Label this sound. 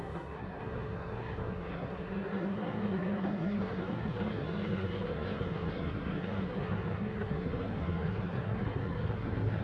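freight train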